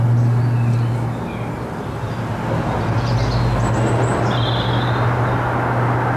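Outdoor garden ambience: a steady low hum over a background hiss, with brief high bird chirps around the middle.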